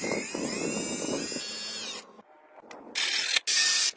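A small electric motor and gearbox running for about two seconds, a rattle of gears under a high whine that shifts slightly in pitch, then stopping. From about three seconds in, short loud bursts of a power drill's sanding drum grinding wood.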